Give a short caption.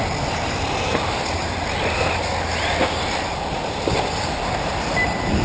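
1/8-scale electric RC off-road buggies racing: faint electric-motor whine rising and falling over a steady bed of tyre and track noise. A few sharp knocks come as cars land or strike the course.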